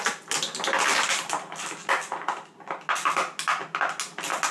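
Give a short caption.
Empty plastic water bottle crackling and crunching as dogs bite and bat it about, in irregular bursts of sharp crackles and knocks.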